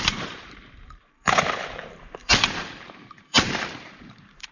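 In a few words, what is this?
shotgun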